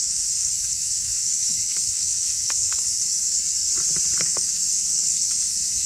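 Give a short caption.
Steady, high-pitched drone of a summer insect chorus, unbroken throughout, with scattered faint ticks over it.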